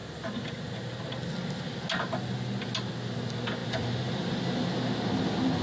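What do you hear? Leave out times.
Metal tool clicking and scraping against a drum parking-brake shoe spring inside the rear rotor hat while the spring is being worked loose: scattered sharp metallic clicks.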